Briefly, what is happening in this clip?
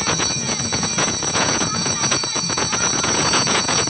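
Hand bells ringing rapidly without pause in a loud, unbroken din of ritual percussion, with the sound of a pressing crowd underneath.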